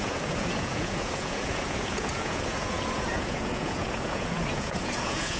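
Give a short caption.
Yogurt-marinated boneless chicken sizzling steadily in hot oil in a frying pan.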